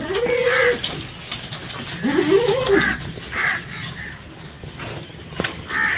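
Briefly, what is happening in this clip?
Nursing mother dog giving seven howl-like cries that each rise and fall in pitch, with fainter, higher short calls in between.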